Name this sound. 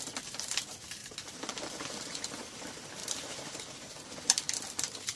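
potting soil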